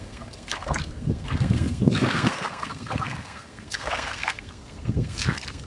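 Water splashing and sloshing in irregular bursts as hands work through a shallow, muddy rice-field pool while fishing by hand.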